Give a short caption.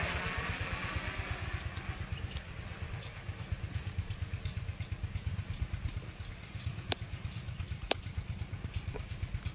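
F450 quadcopter's four electric motors and propellers buzzing overhead.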